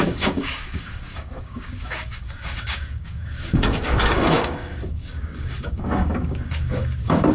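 Wooden sewing machine cabinet being opened by hand: its hinged top leaf is folded over and the machine is raised out of the table, with wooden knocks and scraping. There is a sharp knock about three and a half seconds in and louder knocks near the end.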